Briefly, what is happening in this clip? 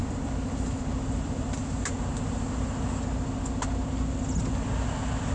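Semi-truck diesel engine idling steadily, heard from inside the cab.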